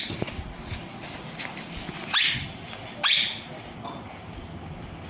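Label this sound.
parakeet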